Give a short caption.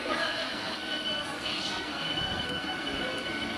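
Electric multiple-unit (EMU) suburban train rolling slowly past: a steady rumble of wheels on the rails that grows slightly louder.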